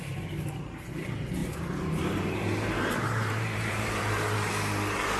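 A road vehicle's engine running on the street below, its low hum shifting in pitch, with a rushing noise that grows from about halfway through as it passes.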